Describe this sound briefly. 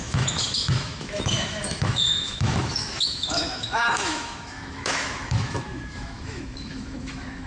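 A basketball bouncing again and again on a hard concrete court during a game, in short sharp thuds at an uneven pace, with players' voices calling out between them.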